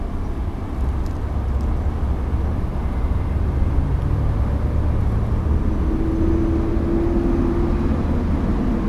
Liachaŭka, Minsk, Belarus - street and leaves